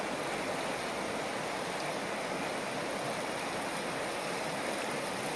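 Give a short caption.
River water flowing fast over rocks and small rapids, a steady, unbroken sound of running water.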